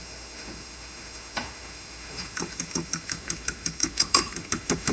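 A cooking utensil stirring in a pot, with a fast run of sharp taps against the pot, several a second, that starts about halfway through and grows louder.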